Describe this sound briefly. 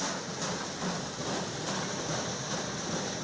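Conveyor-fed corn sheller running loud while threshing cobs.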